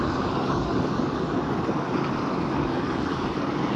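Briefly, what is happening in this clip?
Steady wind buffeting the microphone and water lapping against a boat hull, with a low steady hum underneath.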